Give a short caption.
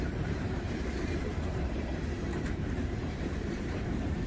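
Freight train cars rolling past, a steady loud rumble of steel wheels on the rails.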